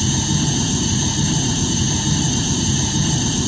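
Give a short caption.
Iron nanospheres pouring through the narrow neck of a glass hourglass, making a steady white-noise hiss that never breaks or changes, brightest high up with a softer low rush beneath.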